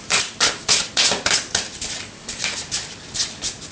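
A deck of tarot cards shuffled by hand: a run of irregular soft slaps and clicks as the cards are pushed from hand to hand, stronger in the first two seconds and lighter after.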